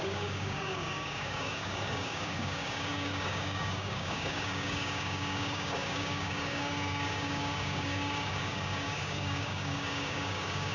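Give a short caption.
Doosan DX235LCR short-tail-swing excavator's diesel engine running steadily under load as the machine swings and works its boom and arm, with fainter higher steady tones above the engine.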